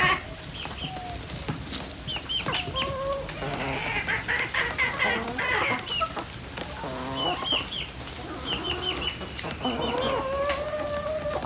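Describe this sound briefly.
Backyard chickens clucking and calling as they forage, short calls scattered throughout.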